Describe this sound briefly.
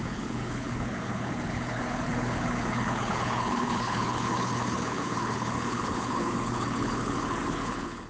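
ScotRail diesel multiple-unit trains: the underfloor diesel engines run steadily as a train moves along the platform.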